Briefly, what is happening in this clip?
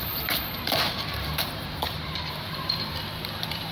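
Skateboard on smooth concrete: several sharp clacks of the board being popped and landed.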